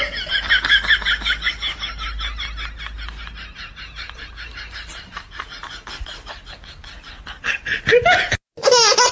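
High-pitched laughter: a long run of quick, even laugh pulses that fades away over several seconds, then louder laughing near the end.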